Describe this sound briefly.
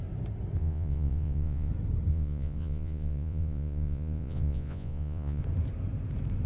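Steady low rumble inside the cab of a 2024 GMC Duramax diesel pickup driving on a wet road: the truck's engine and tyre noise. Scattered faint light ticks sound over it.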